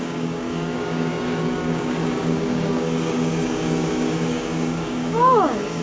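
Hedge trimmer motor running with a steady hum. A brief voice cries out near the end.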